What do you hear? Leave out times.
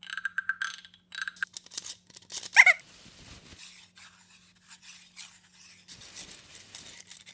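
Handling of an oak board on a wooden workbench.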